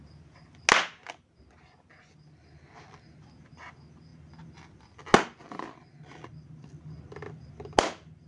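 Small latex balloons pricked with a toothpick and popping: three sharp bangs, about half a second in, midway and near the end, with light handling clicks between.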